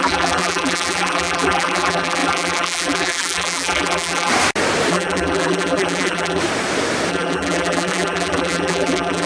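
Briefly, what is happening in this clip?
Steady rush of a flowing stream, broken several times by short bursts of crackling and rustling as dry brush and leaf litter are disturbed.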